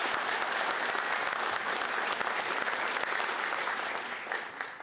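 Audience applauding, many hands clapping together; the clapping thins out and fades in the last second.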